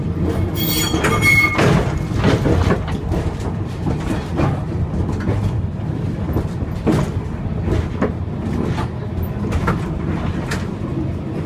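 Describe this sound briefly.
1959 Gotha T57 tram running on rails, heard from inside its wooden driver's cab.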